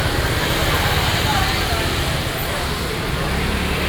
Ben St., Dongshi Dist., Taichung City - in the traditional market
Walking in the traditional market, vendors peddling, traffic sound, Brake sound, Binaural recordings, Sony PCM D100+ Soundman OKM II
19 September 2017, 07:30